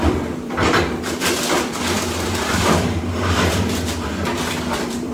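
A pizza pan being pulled out of a hot oven with oven mitts: irregular scraping and knocking of the pan against the oven rack, with a low steady hum underneath.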